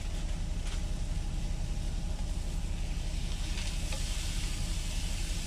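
Frozen vegetables sizzling in a hot frying pan while a plastic spatula stirs them, with a few short scrapes; the sizzle grows stronger about three and a half seconds in. A steady low engine rumble runs underneath.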